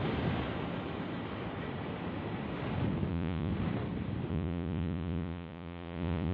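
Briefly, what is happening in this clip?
Motorcycle riding along at road speed, with wind rushing over the handlebar-mounted microphone and mostly covering the engine.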